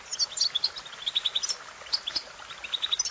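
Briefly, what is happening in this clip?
European goldfinch singing.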